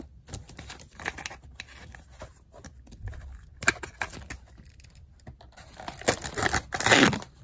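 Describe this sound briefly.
Wrappers on a Zuru 5 Surprise Toy Mini Brands capsule being torn and peeled off by hand, in repeated bursts of tearing and crinkling with short pauses between.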